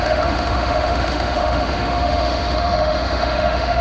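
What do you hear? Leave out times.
Refrigeration vacuum pump running steadily with an even hum, evacuating the split AC's refrigerant lines through the gauge manifold after the compressor swap. Two faint clicks come late on.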